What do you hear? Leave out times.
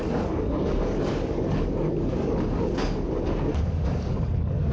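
Funicular railway car running through a rock tunnel: a steady rumble of wheels on the rails with irregular sharp clicks and clatter.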